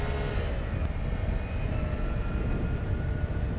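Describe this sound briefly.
Small motor scooter engine running as it is ridden, over heavy low wind and road rumble.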